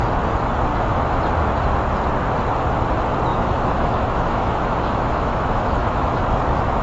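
Outdoor nature ambience: a steady, even rushing noise with a few faint, short high chirps scattered through it.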